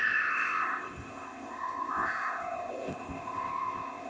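Kittens meowing in long, drawn-out cries that sag in pitch at the end: a loud cry in the first second, then a longer one of about three seconds with a second cat's cry overlapping it, and another starting just at the end.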